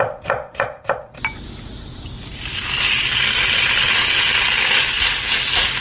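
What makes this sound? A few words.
knife chopping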